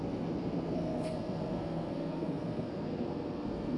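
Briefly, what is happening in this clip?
Nagoya Municipal Subway 6050 series electric train running between stations, heard from inside the car.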